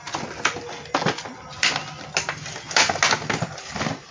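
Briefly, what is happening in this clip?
Irregular sharp clicks and crackles of plastic and cardboard packaging as toy cap guns are pried off their display card.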